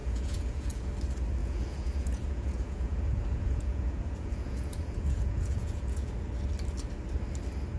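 Light clicks, ticks and paper rustling as a utility-knife tip works adhesive tape off thin stainless-steel air-compressor reed valves, over a steady low rumble and faint hum.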